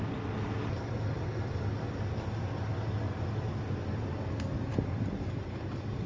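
Semi truck idling: a steady low engine hum under an even hiss, with a few sharp ticks scattered through.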